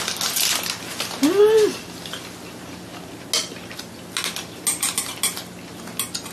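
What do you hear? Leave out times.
Metal chopsticks clicking and scraping against a serving tray and a small sauce bowl while eating steamed squid, in scattered light taps, with chewing sounds.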